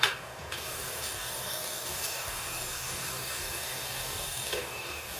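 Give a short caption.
150 hp Johnson/Evinrude V6 two-stroke outboard running unevenly.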